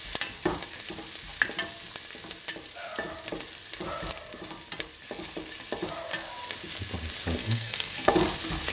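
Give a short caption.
Chopped onions sizzling in oil in a stainless steel pan, with a spatula stirring them and scraping and tapping against the metal again and again.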